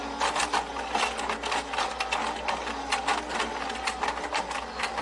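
Battery-powered penguin slide toy running: the motorised staircase whirs steadily while the small plastic penguins clatter up the steps and down the track, making a fast, uneven clicking.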